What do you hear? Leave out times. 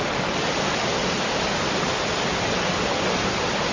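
Steady, unbroken rushing noise, spread evenly from low to very high pitches, with no separate sounds in it.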